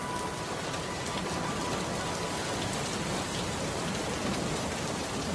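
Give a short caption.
Steady rain falling, with scattered drops hitting a hard surface.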